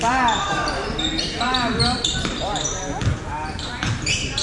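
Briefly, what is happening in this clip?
Basketball being dribbled on a hardwood gym floor, with sneakers squeaking and voices from players and spectators echoing in a large gym.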